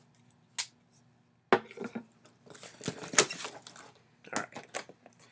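Cardboard shipping box being opened by hand after its tape has been cut: a sharp click about half a second in, then irregular bursts of cardboard scraping, rustling and light knocks.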